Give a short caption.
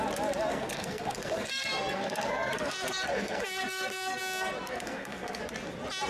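Crowd of spectators chattering, with horn blasts cutting through.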